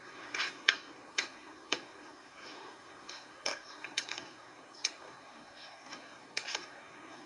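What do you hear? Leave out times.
A metal spoon stirring a stew in an aluminium pot, clinking and knocking against the pot's side and rim at irregular moments.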